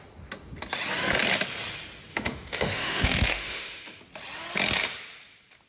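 A 1/2-inch impact wrench with a 17 mm socket runs the wheel's lug nuts down in three short hammering bursts, each lasting under a second and stopping abruptly. The nuts are seated without being run crazy tight.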